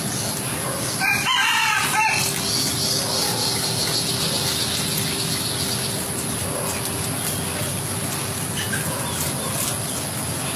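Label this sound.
rooster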